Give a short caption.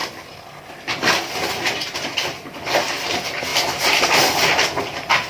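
Ballpoint pen scratching faintly on paper in short drawing strokes.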